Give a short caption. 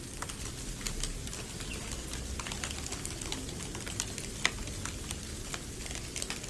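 Snow crackling and crunching close to the microphone: a dense, fine crackle of many small, irregular clicks over a soft hiss.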